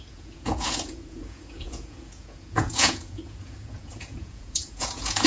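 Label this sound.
frying pan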